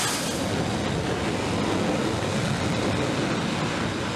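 Steady rushing roar of jet engines running on an aircraft carrier's flight deck.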